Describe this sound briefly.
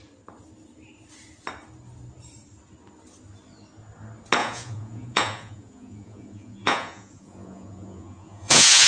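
Toy caps going off as a metal rod strikes them against a cement floor.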